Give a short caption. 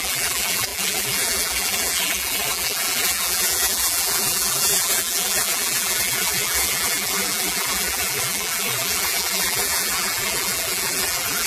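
Chicken sizzling steadily as it fries in a stainless steel pan.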